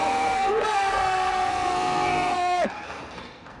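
A male football commentator's long, drawn-out goal shout, held on one steady pitch for nearly three seconds before cutting off, calling a goal. After it, quieter stadium background noise.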